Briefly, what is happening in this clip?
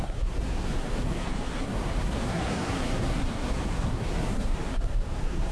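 Rough Atlantic surf: waves breaking and foaming onto the beach in a continuous, rising and falling wash. Wind buffets the microphone with a steady low rumble.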